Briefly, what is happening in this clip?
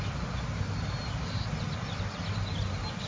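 Outdoor ambience: a low rumble of wind on the microphone with a few soft bumps, and faint bird chirps and twitters scattered throughout.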